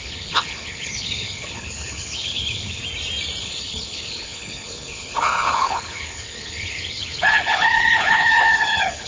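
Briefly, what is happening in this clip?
Farmyard ambience over a steady high insect hiss.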